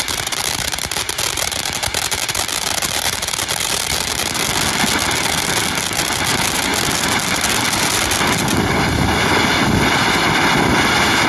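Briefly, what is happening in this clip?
Phantom Fireworks Funky Monkey consumer firework fountain burning.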